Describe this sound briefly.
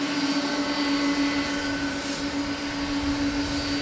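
Boeing 767-300ER's twin jet engines at takeoff power during the takeoff roll: a steady hum with a constant low tone over broad jet noise.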